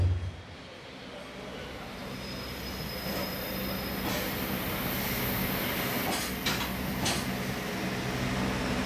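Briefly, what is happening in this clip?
Container wagons of a JR Freight train rolling slowly along a station platform and braking to a stop.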